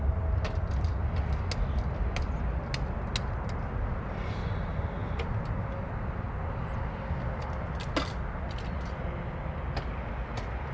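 C-17 Globemaster III's four turbofan engines on final approach, a steady distant low rumble, with scattered faint sharp clicks over it.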